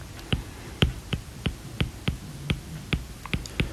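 Light, quiet clicks of a pen stylus tapping and skidding on a tablet screen while numbers are handwritten, about three a second and slightly uneven.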